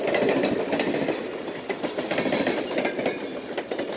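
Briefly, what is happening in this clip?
Passenger coaches rolling past at close range.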